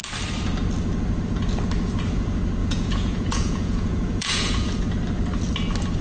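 Hand ratchet loosening a connecting-rod cap nut on a Toyota 2AR-FE engine block: scattered metal clicks and taps, with one sharp metallic clank about four and a half seconds in, over a steady low hum.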